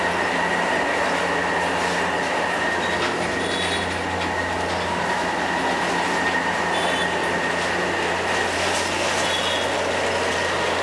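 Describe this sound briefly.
Large pot of goat-leg paya at a rolling boil over a high flame: a steady, loud roar of burner and bubbling, with a constant low hum and a thin high tone running through it.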